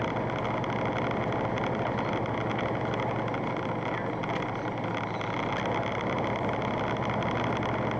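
Steady engine and road noise inside a truck's cab cruising at about 60 mph on a wet highway.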